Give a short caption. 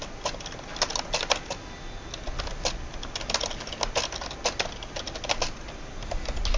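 Typing on a computer keyboard: irregular runs of sharp key clicks with short pauses between them.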